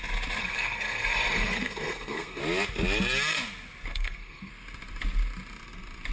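Kawasaki KX450F four-stroke single-cylinder engine revving up and down at low speed, with the loudest, steepest rev about three seconds in, then dropping back to a quieter low-rpm run.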